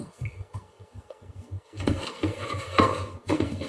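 A spoon scraping and knocking against a pressure cooker as rice, peas and spices are stirred through with a little water. The strokes start about halfway in and come two or three a second.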